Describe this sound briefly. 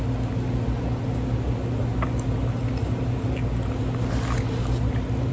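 Air fryer running with a steady low hum, under close chewing and the squish of a sloppy cheeseburger being handled and bitten.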